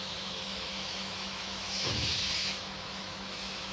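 Short burst of compressed-air hiss from a paint spray gun on an air hose, about two seconds in, over a steady low hum in the paint shed.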